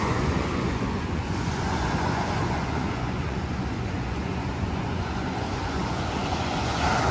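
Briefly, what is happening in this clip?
Sea waves washing onto a sandy beach, with wind rumbling on the microphone.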